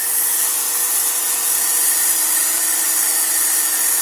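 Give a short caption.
Lutian LT501-1800A electric pressure washer with an 1800 W motor, running steadily. Its fan jet hisses against a painted brick wall, stripping off old paint, over a faint steady hum from the motor and pump.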